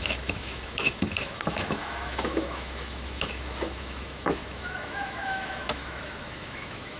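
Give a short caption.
Metal spoon clinking and scraping against a ceramic plate and dish as fried fish omelette is served and scooped, in a string of sharp irregular clicks.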